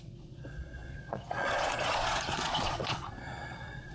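A person breathing hard while straining against a strong fish, with one long breath starting about one and a half seconds in, and a couple of faint clicks.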